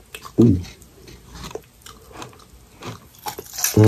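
Close-up chewing and crunching of a fried chicken wing, with many small crackling crunches. A short low hum from the eater comes about half a second in and again at the end.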